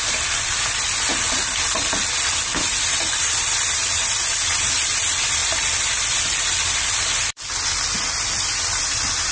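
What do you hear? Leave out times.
Shredded cabbage, carrots and onion sizzling steadily in a hot nonstick wok as they are stir-fried, with a wooden spatula stirring and scraping through them.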